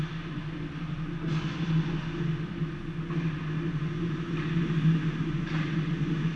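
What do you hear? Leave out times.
Indoor ice rink ambience: a steady low mechanical hum, with faint scraping of skates and sticks from play at the far end of the ice.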